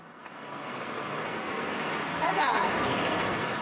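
A bus passing close by, its engine and road noise swelling over about two seconds and easing off slightly near the end.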